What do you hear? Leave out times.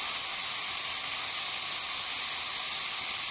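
Steady, even hiss of cutting coolant spraying over the tool and workpiece inside a Hwacheon Hi-TECH 230AL YMC CNC turning center's enclosure.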